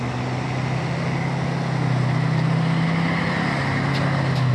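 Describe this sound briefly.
Road traffic.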